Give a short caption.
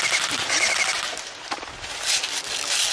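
Airsoft guns firing on full auto as covering fire.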